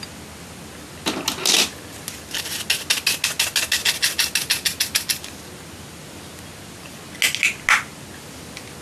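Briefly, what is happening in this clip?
Pressed eyeshadow being scraped and crumbled out of plastic compacts with a small plastic tool: dry scratching and clicking strokes.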